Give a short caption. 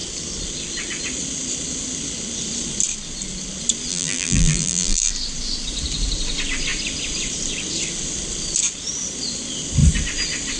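Woodland birds chirping, with sparse sharp crackles and pops from a small stick campfire and a few soft low thuds.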